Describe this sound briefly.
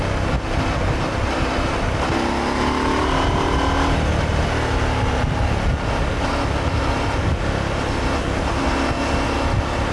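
Stock KTM 890 Adventure's parallel-twin engine under way, its pitch rising several times as the throttle opens and holding steady while cruising in between.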